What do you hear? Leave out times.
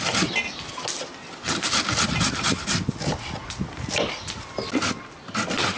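Rustling and scraping of fresh dill and green peppers being pushed into glass jars by hand, with many quick rubbing strokes and small knocks against the glass, broken by brief pauses.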